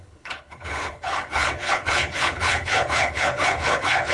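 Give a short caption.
Steel cleaver blade hand-sanded with abrasive cloth in quick back-and-forth strokes.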